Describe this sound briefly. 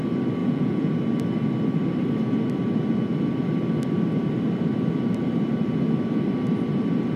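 Jet airliner cabin noise on the approach to landing: a steady low rush of engines and airflow with a thin, steady whine above it.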